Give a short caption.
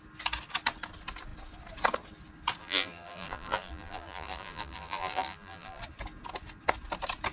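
Small screwdriver taking screws out of a Corsair K95 RGB Platinum keyboard's top plate: irregular sharp clicks, taps and scrapes of the tool against the screws and the exposed mechanical key switches, with hands handling the keyboard.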